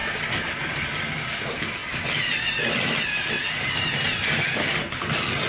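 Battery-powered toy train running on plastic track: a motor whine that wavers up and down in pitch, then a fast, even clicking from about four and a half seconds in.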